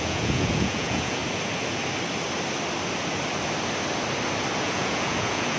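Rain-swollen, muddy stream rushing over rocks below a waterfall: a steady rushing of water.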